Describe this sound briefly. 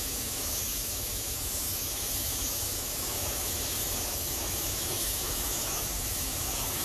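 Compressed-air paint spray gun hissing steadily as it lays clear coat onto a car bumper, with a low rumble underneath.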